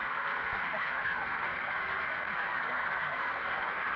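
Audience applauding steadily, with laughter mixed in.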